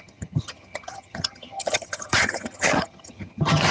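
Baseball trading cards and foil packs being handled: a run of rustling, crinkling and small clicks, with louder swishes about two seconds in, around three seconds and again near the end.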